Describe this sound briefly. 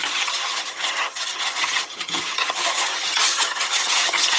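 Fabric rustling and handling noise as a flashlight is pushed into a loop inside a fabric organizer.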